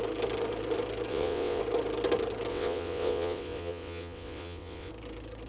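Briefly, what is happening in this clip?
Wood lathe running with the Sorby RS-3000 ornamental turning device's powered cutter working into spinning dry wood: a rapid rough ticking over a steady motor hum.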